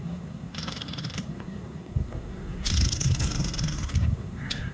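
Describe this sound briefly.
High, rattling insect buzzing in bursts.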